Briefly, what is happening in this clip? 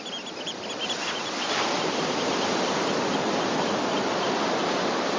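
Ocean surf washing onto a beach.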